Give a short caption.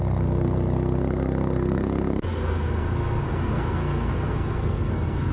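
Off-road ATV (quad bike) engines running at fairly steady revs, the sound changing abruptly several times as at edit cuts between clips.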